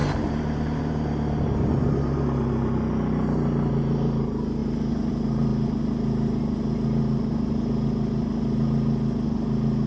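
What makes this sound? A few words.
outboard motor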